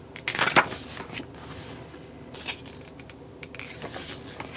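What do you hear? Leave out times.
Pages of an album photobook being turned and handled by hand: faint paper swishes and rustles at irregular intervals.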